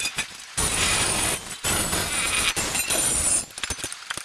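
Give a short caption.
Electric angle grinder cutting through the steel collar of an old gas bottle, a harsh grinding with a high whine, in several bursts with short pauses.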